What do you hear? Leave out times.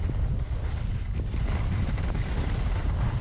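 Wind buffeting a skier's camera microphone during a downhill run: a steady low rumble.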